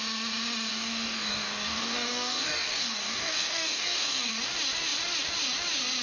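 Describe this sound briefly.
Nitro engine of a Losi LST radio-controlled monster truck, fitted with a tuned exhaust pipe, idling fast with a slightly wavering pitch.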